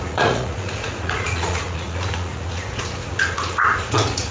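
Light splashing and dripping of water in a plastic basin as a baby monkey is bathed, with a couple of sharp clicks near the start and a brief high squeak shortly before the end.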